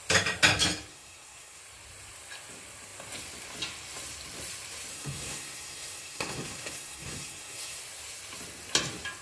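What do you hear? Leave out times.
Onions and spices frying in hot oil in a stainless steel pot, a steady sizzle as fresh masala powder cooks in, while a steel spoon stirs and scrapes against the pot.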